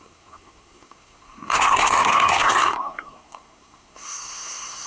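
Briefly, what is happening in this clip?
Scuba diver breathing through a regulator.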